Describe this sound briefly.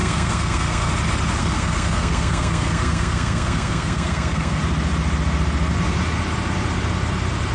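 JR Kyushu DE10 1000-series diesel-hydraulic locomotive's engine running steadily at idle.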